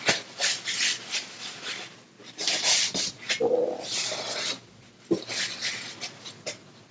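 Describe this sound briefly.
Boiled crawfish being cracked and peeled by hand: irregular short bursts of crackling and rustling shell, with a few sharp snaps.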